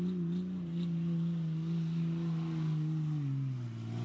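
Lifted pickup truck's engine held at high revs as the truck spins its tires through grass and dirt. The engine pitch holds steady with small wobbles, then falls away over the last second as the revs drop.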